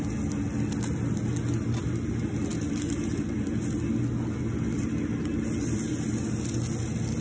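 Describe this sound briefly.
Steady hum of kitchen fans and machinery running.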